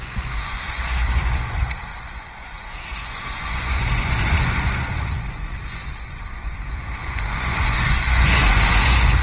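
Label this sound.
wind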